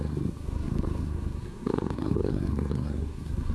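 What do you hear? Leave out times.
Domestic cat purring.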